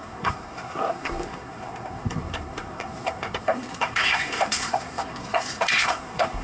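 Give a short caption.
Kitchenware being handled: dishes, jars and a metal tray knocking and clinking as they are taken down and set on a table, in a string of separate knocks.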